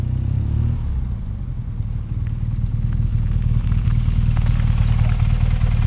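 BMW R1200GS motorcycle's air-cooled boxer twin running as the bike rides up and pulls in, a deep steady rumble that grows louder toward the end.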